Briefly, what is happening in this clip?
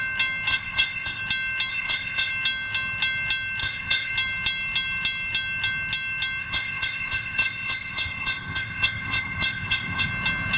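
Western Cullen Hayes mechanical level-crossing bells ringing.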